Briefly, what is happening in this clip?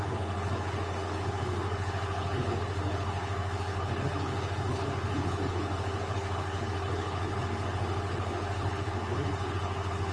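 A steady low hum with an even hiss over it, unchanging.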